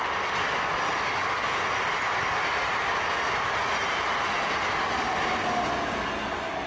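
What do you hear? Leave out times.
A yellow Dutch intercity passenger train passing close at speed.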